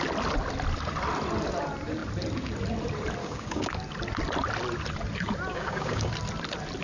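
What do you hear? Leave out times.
Kayak paddling: paddle blades dipping and splashing at an uneven pace, with water dripping and lapping along the plastic hull.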